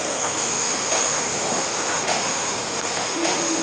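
A steady high-pitched electrical whine, with faint soft ticks about once a second.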